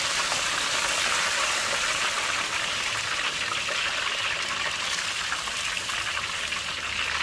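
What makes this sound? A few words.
deep frying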